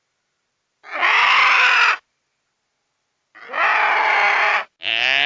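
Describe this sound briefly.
An animal calling repeatedly.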